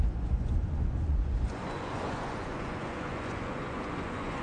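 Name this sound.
traffic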